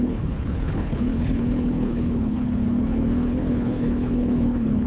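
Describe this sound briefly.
ATV engine running close up while riding, its revs rising and falling again and again as the throttle is worked.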